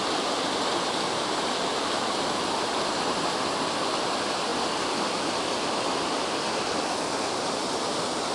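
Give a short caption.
Brook water cascading over rock ledges in small waterfalls: a steady rush of white water.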